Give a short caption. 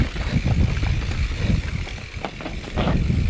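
Mountain bike descending a dirt singletrack: tyres rolling over the dirt, with the bike rattling and clicking over roots and rocks and surges of low rumble.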